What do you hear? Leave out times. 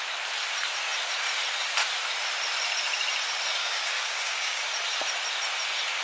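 Early-morning rural ambience: a steady hiss with crickets chirping in quick, even pulses, a couple of short high trills, and a few faint clicks.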